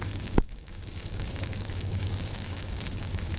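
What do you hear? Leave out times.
Heavy monsoon rain falling on a backyard swimming pool and patio: a steady, dense hiss of drops.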